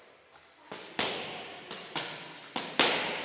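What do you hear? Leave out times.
Boxing gloves striking focus mitts in a pad drill: sharp smacks, often two to four in quick succession.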